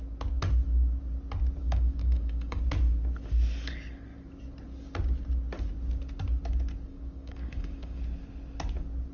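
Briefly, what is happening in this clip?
Typing on a computer keyboard: quick, irregular key clicks in runs with brief pauses. A faint steady hum runs underneath.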